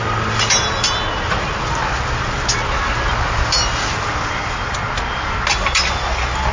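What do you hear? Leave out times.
Metal cooking utensils clinking at a street crepe cart: about six sharp clinks scattered over a steady low street hum.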